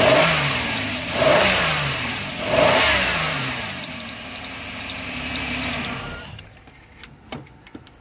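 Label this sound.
car engine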